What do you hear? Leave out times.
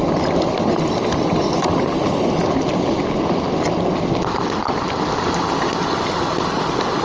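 Shallow stream running steadily.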